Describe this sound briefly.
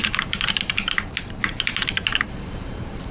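Fast typing on mechanical keyboards with linear switches.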